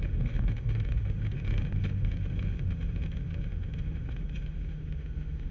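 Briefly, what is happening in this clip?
Inside the cabin of a Boeing 737-800 during its landing rollout.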